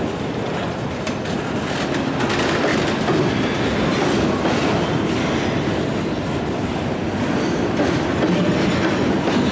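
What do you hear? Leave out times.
Freight train of covered hopper cars rolling past on a curve, with a steady rumble and clatter of steel wheels on the rails.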